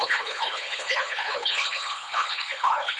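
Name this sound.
running water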